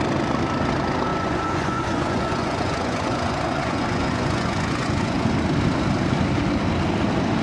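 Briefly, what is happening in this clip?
Two Class 37 diesel-electric locomotives pulling away under power, their English Electric V12 diesel engines running hard as they accelerate past.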